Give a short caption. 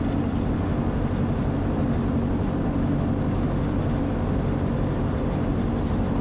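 Farm tractor engine running steadily at a constant pace while towing a hay rake through the windrows.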